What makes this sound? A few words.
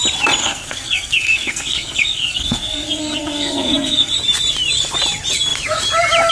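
chicken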